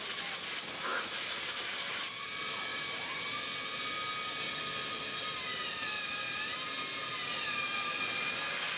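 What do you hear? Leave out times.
Drill running as it cuts the bore of a wing attach fitting: a steady hiss under a high whine whose pitch sags and recovers several times as the bit loads up in the metal.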